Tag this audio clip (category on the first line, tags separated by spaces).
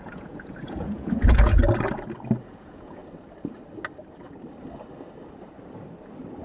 Soundscapes > Nature
ocean coast bubbly zoom trogir field-recording seaside croatia shore sea beach tidalwaves waves water rocks